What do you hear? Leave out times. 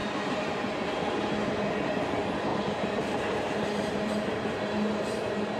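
Freight train tank cars rolling steadily past close by: the continuous noise of steel wheels running on the rails.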